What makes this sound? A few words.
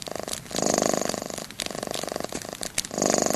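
cat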